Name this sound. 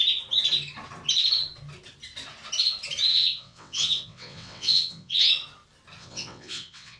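canary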